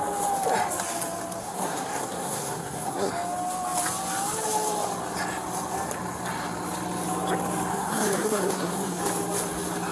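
A person trapped under a car cries out in long, wavering wails, several in a row with short breaks. From about halfway through, a steady engine hum runs beneath them.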